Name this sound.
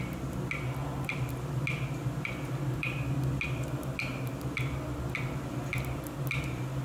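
dripping tap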